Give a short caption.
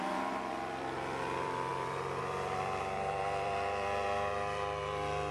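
Paramotor engine and propeller running steadily in flight.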